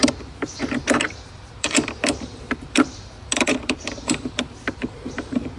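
Small spanner clicking and clinking against the nut and clamp of a car battery's negative terminal as it is tightened: irregular sharp metal clicks, some in quick pairs.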